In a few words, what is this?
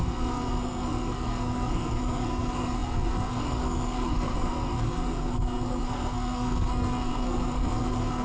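car engine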